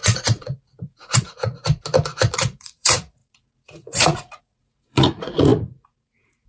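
Metal spatula clicking and scraping against a 3D printer's build plate as a finished print is pried loose and lifted off the bed: an irregular clatter of short clicks and knocks that stops about five and a half seconds in.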